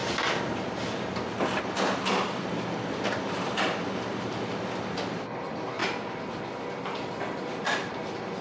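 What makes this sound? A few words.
baking trays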